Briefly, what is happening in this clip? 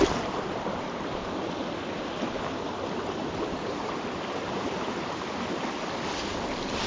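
A small mountain trout stream running over rocks: a steady rush of water.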